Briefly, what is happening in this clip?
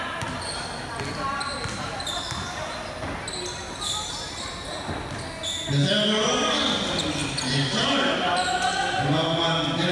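Basketball being dribbled on a hardwood gym floor during play, with players' and spectators' voices echoing in the hall.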